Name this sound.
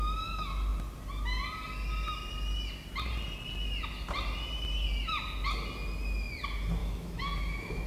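falcon chick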